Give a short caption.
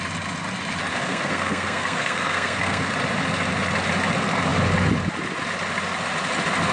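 Kubota DC-70 crawler combine harvester running under load while cutting and threshing rice. Its diesel engine gives a steady deep hum, with a dense mechanical whir from the cutting and threshing works over it, shifting abruptly a few times.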